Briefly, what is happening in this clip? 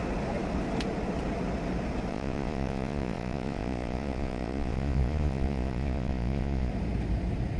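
Steady in-flight cabin noise of a Boeing 717: rushing airflow and the hum of its two rear-mounted Rolls-Royce BR715 turbofans, heard from inside the cabin.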